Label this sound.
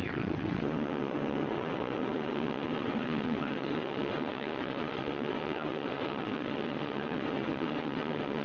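aircraft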